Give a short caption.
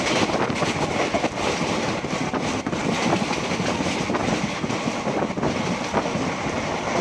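Indian Railways passenger train running at speed, heard from an open window: a steady rumble and rattling clatter of the wheels over the rails.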